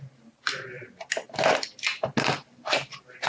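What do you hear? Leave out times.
A small white cardboard card box being opened by hand: a quiet, irregular run of short crackles, scrapes and clicks as the flap is worked open and the contents handled.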